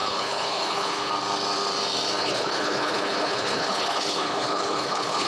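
Electric band saw running steadily, its motor giving a constant hum under the whir of the blade.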